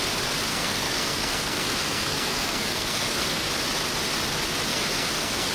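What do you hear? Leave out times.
The Rhine Falls, a large waterfall: a loud, steady rush of crashing water.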